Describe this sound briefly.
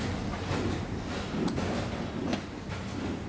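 Electric plastic spiral binding machine running: its motorized roller hums steadily as it spins a plastic coil into the punched holes of a book, with irregular clicks and clatter from the coil.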